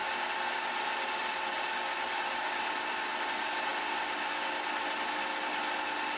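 Metal lathe running steadily while abrasive paper is held against a spinning steel part, polishing its radius: an even hiss over a steady whine.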